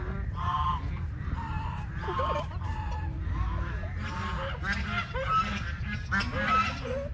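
Domestic geese honking repeatedly, short calls one after another that come thicker and louder in the second half, over a steady low rumble.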